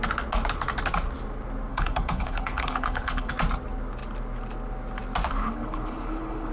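Computer keyboard typing: two quick runs of keystrokes, then a single key press about five seconds in.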